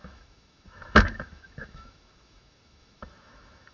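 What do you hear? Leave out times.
Football being kicked during a match: scattered sharp thuds.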